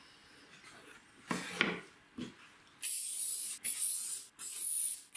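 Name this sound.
spray can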